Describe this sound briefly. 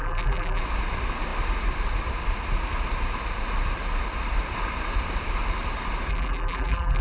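River whitewater rushing steadily through breaking standing waves.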